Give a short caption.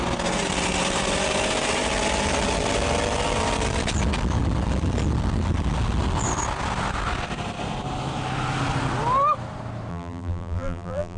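Car engines heard from inside one of two racing cars, a Mitsubishi Lancer Evolution X among them.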